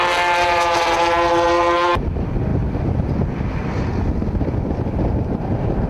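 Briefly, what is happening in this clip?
Racing motorcycle engine heard in short edited segments: first rising in pitch as it revs.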